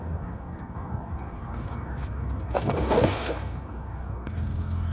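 Hooked carp splashing at the water's surface about three seconds in, a short burst of sloshing water over a steady low rumble.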